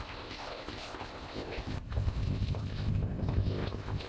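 Wind buffeting the microphone over open estuary water: a steady, loud rumbling rush that grows heavier about halfway through.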